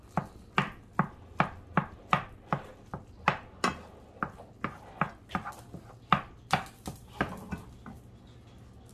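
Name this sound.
wooden spoon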